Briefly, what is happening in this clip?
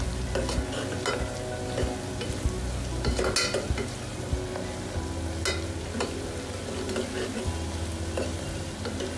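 Onion and ginger-garlic paste sizzling in hot oil as they are stirred, frying off the paste's raw taste. A steady sizzle runs under sharp knocks and scrapes of the stirring utensil against the pan.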